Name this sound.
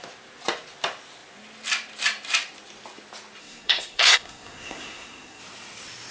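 wood scraping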